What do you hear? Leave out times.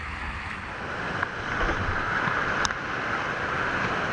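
Whitewater rushing and churning below a low river weir, heard from a microphone on a kayak's bow at water level.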